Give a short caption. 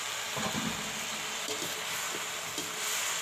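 Cauliflower and potato pieces sizzling in hot oil in a kadhai, stirred, with scattered light scrapes and clicks against the pan over a steady sizzle.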